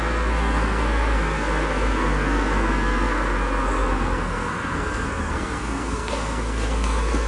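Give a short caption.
Steady outdoor background rumble and hiss.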